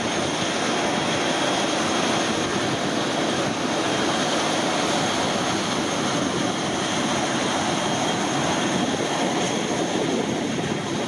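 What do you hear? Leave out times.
Dash 8-300's Pratt & Whitney Canada PW123 turboprops running steadily at ground idle with a high whine.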